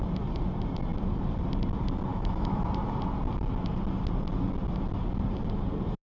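Steady road and engine noise inside a moving car's cabin, with a string of faint light ticks, cutting off suddenly near the end.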